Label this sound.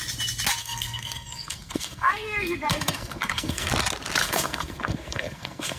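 airsoft gun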